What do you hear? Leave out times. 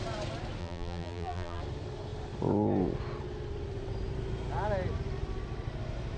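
Motorbike engine idling steadily under market voices.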